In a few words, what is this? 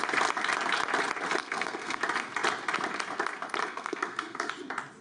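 applause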